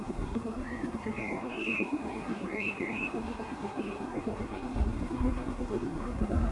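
LSWR Urie S15 4-6-0 steam locomotive No. 506 working a train in the distance, a steady rumble with no clear exhaust beat. Small birds chirp over it for a couple of seconds early in the clip, and a deeper low rumble swells about four and a half seconds in.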